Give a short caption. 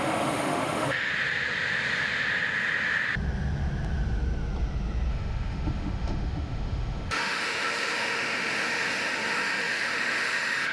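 Tu-22M3 bomber's twin Kuznetsov NK-25 turbofan engines running on the ground: a steady whine over rushing noise, changing abruptly at several cuts.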